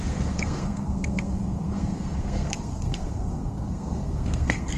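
Soft handling noises, a few short clicks and rustles with a cluster near the end, over a steady low rumble.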